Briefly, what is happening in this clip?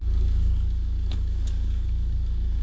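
Car engine running, heard from inside the cabin as a steady low rumble, broken off abruptly a few times by edit cuts.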